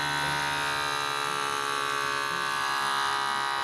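Small electric air pump of an Omron HEM-7111 blood pressure monitor running steadily with a loud buzzing whine as it inflates the arm cuff, the pressure climbing past 130 mmHg; its pitch drifts slightly as the pressure builds.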